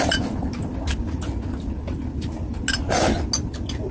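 Eating sounds: chewing, with scattered light clicks of utensils against dishes.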